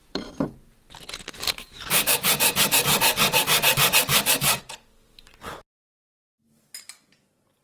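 A hand tool rubbed back and forth on a workpiece: a few scattered scrapes, then a run of quick, even rubbing strokes, about eight a second, for nearly three seconds, which then stop.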